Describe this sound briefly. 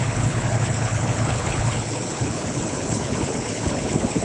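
A 1949 American LaFrance 700 series fire truck engine idling steadily.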